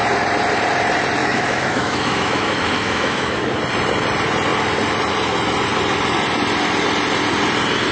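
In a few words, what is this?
engine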